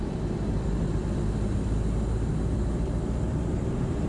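Steady road noise inside a moving vehicle: a low engine and cabin drone with tyre hiss on wet tarmac.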